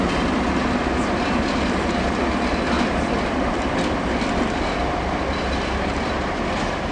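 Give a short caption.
Diesel locomotive of the ČSD T478.3 class running as it moves away.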